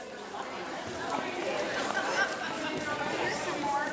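Indistinct chatter of many people talking at once.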